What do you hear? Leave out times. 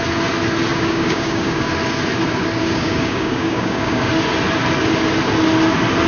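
Claas Jaguar 970 forage harvester and tractor running steadily while maize is chopped and blown into a silage trailer, with a steady engine hum under the noise.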